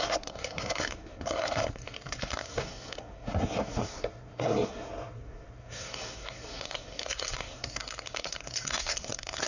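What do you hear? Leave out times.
Cardboard hobby box and foil trading-card packs being handled, with irregular rustling and sharp crinkles.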